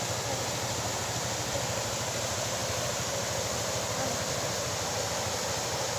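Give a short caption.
Water pouring over a small concrete weir into a shallow, rocky stream: a steady rush of falling water.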